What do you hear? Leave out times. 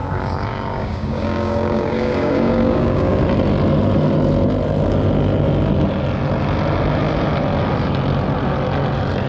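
Several Royal Enfield 650 parallel-twin race motorcycles at full throttle going round a road course, their overlapping engine notes climbing and dropping in pitch.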